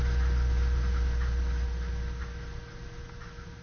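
Felt-tip marker strokes on a whiteboard, faint and intermittent, as letters are written. Under them runs a low rumble that fades away about three seconds in, with a faint steady hum.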